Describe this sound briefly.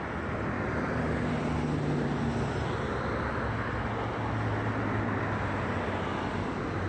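Steady road traffic noise, swelling and fading slowly as vehicles pass.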